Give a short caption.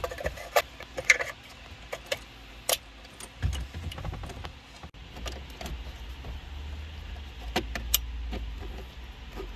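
Plastic wiring-harness connectors and the metal-cased factory head unit of a Jeep Grand Cherokee being handled behind the dash: a scatter of sharp clicks and rattles.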